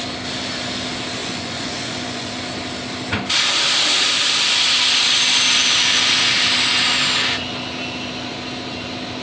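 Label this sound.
compressed air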